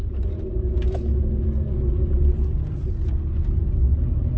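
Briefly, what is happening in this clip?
Cabin sound of a 2007 Honda Ridgeline's 3.5-litre V6 and tyres while driving straight at about 40 mph: a steady low rumble.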